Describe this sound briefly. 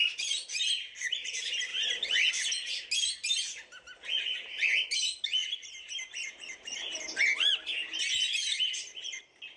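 Cockatiels chirping and calling together, a busy chatter of short rising and falling chirps in bouts, with short lulls between them.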